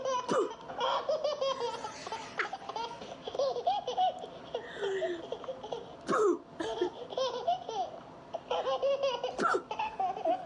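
A woman laughing hard and helplessly, in long high-pitched peals, with a few sudden sharp louder moments.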